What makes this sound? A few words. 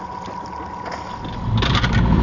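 boat engine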